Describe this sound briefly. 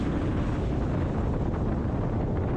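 Wind buffeting the microphone of a bicycle-mounted camera while riding at speed: a steady rushing noise.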